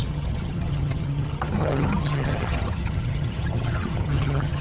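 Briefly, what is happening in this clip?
Kayak paddle strokes dipping and splashing in shallow floodwater, with water lapping at the plastic hull.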